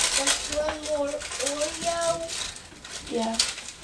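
A voice speaking a few soft words close to the microphone, ending with a short "yeah", with a few small clicks and rustles mixed in.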